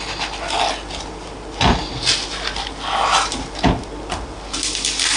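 Two sharp knocks of a plastic spatula and bread against a nonstick frying pan, about two seconds apart, as slices of egg-soaked toast are pressed and flipped, with soft scraping and a faint frying hiss after them.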